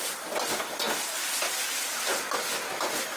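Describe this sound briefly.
Metal ladle clanking and scraping against a wok as egg fried rice is stir-fried, over a steady sizzle from the hot wok.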